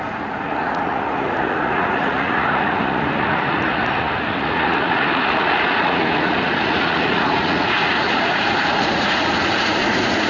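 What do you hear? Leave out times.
Boeing 777-200's twin Rolls-Royce Trent 800 turbofans on final approach with gear down.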